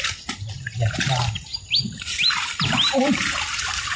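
A small bird chirping four short rising notes in the second half of the clip. Underneath is a soft wash of water sloshing and trickling around a fishing net being hauled into a boat.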